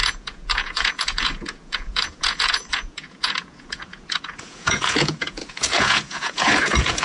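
Rapid, irregular small metallic clicks and ticks of a hand tool and loose bolts as the plastic shipping supports are unscrewed from the base of a Champion 4500 inverter generator. From about four and a half seconds in, louder scraping and rattling bursts.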